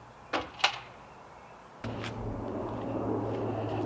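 Two sharp knocks at a van's rear door, about half a second apart. About two seconds in, a steady low hum with a haze of background noise starts abruptly.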